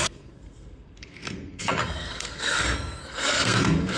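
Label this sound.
drill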